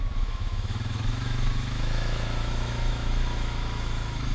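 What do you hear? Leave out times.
ATV engine running as the quad travels over a dirt trail, heard from the rider's helmet; the engine note shifts up and down several times as the throttle is opened and eased off.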